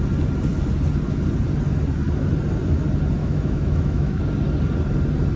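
Bus engine and road rumble heard from inside the cabin while riding: a steady low drone with a constant hum.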